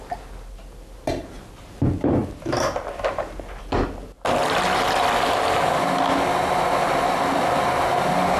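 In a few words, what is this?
hand mixer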